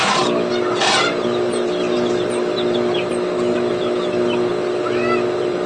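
Juki industrial sewing machine's motor humming steadily, with two brief louder bursts about a second apart near the start. Hens cluck faintly in the background.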